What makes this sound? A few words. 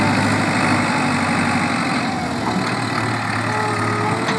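backhoe loader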